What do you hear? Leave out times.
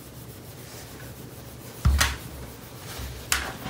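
A hand rubbing a long-haired dog's fur right at the microphone: faint, soft rustling.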